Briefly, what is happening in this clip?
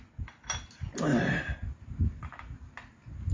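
Close-miked swallowing and eating noises.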